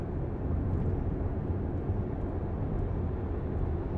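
Steady in-cabin running noise of a Nissan Serena minivan on the move: low road and tyre rumble with the engine underneath.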